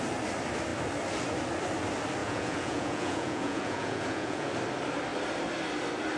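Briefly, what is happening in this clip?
Dirt late model race cars' V8 engines running at speed around the track in a loud, steady drone.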